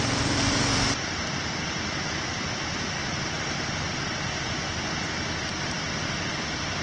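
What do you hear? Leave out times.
Small Yamaha outboard motor on an inflatable dinghy running with a steady low hum.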